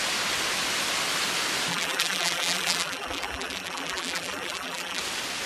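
Hail falling onto a wet tiled balcony: a steady, dense hiss of pellets striking the tiles, with one sharp tick about one and a half seconds in and the level easing slightly about two and a half seconds in.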